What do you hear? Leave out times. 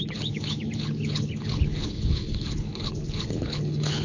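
Minn Kota electric trolling motor humming steadily.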